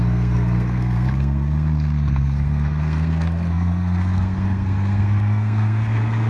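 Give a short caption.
Ferrari 458 Spider's naturally aspirated V8 revving up and down as the car drifts in circles, its tyres squealing.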